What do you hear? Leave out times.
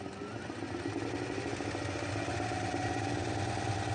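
Sewing machine stitching free-hand satin-stitch embroidery.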